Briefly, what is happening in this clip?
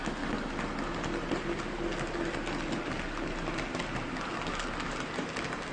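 Model railway freight wagons rolling past on the track: a dense, rapid clicking and rattling of small wheels on the rails, over a low steady hum.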